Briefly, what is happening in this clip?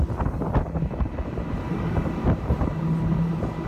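Quad 300-horsepower outboard motors running at high speed: a steady low drone with a faint high whine, mixed with heavy wind noise on the microphone and frequent short thumps.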